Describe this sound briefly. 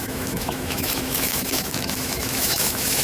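Plastic foam wrap and tissue paper crinkling and rustling as a small leather wallet is unwrapped by hand, in irregular crackles with scattered sharp clicks, over a faint steady hum.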